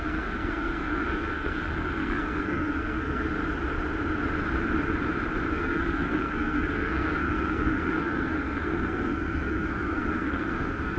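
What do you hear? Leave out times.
Steady rush of wind over a camera in flight under a paraglider: an even, unbroken noise with a low rumble.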